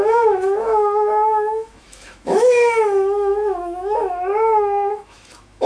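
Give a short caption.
Harmonica played in wailing blues phrases with bent, sliding notes.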